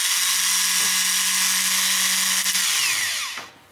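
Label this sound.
starter motor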